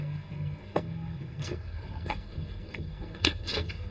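Eating by hand: fingers mixing rice on a plate, then soft clicks and wet mouth smacks as a handful is eaten, the loudest few about three and a half seconds in.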